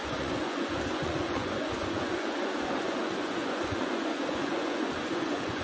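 Steady hiss with a faint low hum.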